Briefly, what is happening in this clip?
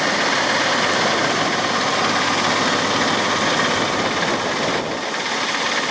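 Diesel semi-truck engines idling steadily, a continuous heavy engine drone.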